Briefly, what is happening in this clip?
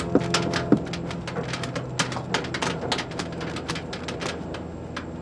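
Taped bundle of insulated 10-gauge wires being pushed by gloved hands through flexible liquid-tight conduit.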